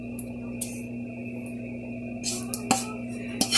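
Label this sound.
spatula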